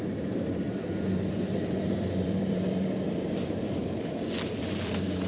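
Loud rough rumbling on the microphone, with a steady low hum running underneath like a motor, and a couple of short knocks about three and a half and four and a half seconds in.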